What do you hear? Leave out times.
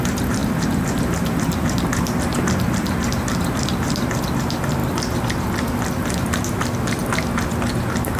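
Opossum eating yogurt: a steady run of small chewing clicks over a low hum.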